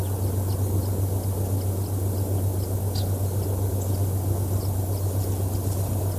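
Steady low hum and rumble of outdoor ambience on a nest-cam microphone, with faint, short, high chirps scattered throughout and one slightly stronger near the middle.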